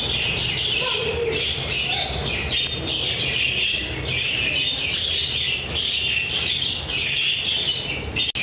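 A large flock of budgerigars chattering and squawking together in an aviary, a dense continuous twittering, with a steady low rumble underneath.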